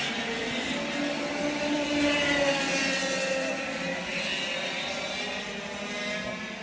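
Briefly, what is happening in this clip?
Several 100cc two-stroke racing kart engines lapping the circuit, their notes rising and falling as they accelerate, lift off and pass, often overlapping.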